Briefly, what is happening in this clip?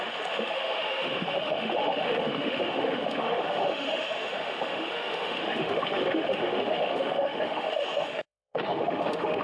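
Underwater sound picked up by the camera in its housing: a steady hiss of fine crackling and bubbling.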